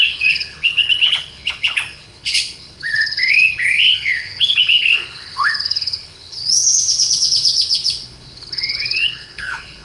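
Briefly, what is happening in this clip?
Several songbirds singing at once: a run of short, varied, sliding phrases over a steady, rapid, high-pitched pulsing trill.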